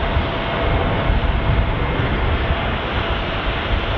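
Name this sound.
jet airliner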